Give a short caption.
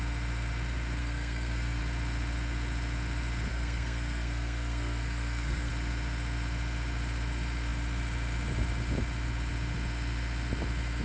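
Diesel engine of a Takeuchi TB175 compact excavator running steadily while it drives a hydraulic earth auger boring into soil.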